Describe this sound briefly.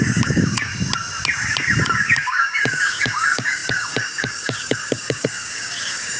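Outdoor countryside ambience: birds chirping in quick repeated notes, over a steady high insect drone.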